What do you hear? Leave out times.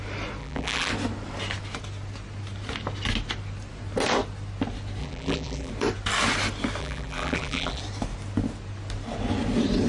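Heavy white paper being folded and creased, a bone folder rubbed along the fold in irregular sliding strokes, with paper rustling and a few sharp clicks.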